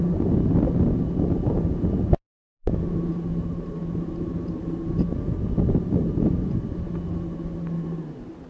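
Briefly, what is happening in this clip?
Electric mountain bike motor whining under light power while the bike rides along.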